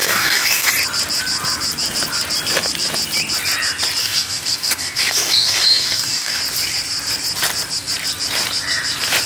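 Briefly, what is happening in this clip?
Forest ambience: a steady high insect trill, like crickets, with occasional short bird chirps.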